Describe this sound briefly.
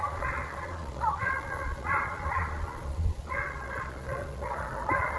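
Deer-running hounds baying faintly, in repeated bouts with short breaks.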